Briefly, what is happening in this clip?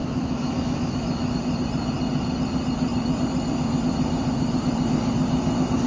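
Diesel engine of a ChME3 diesel-electric shunting locomotive, a six-cylinder ČKD engine, running with a steady low drone that grows slowly louder as the locomotive approaches.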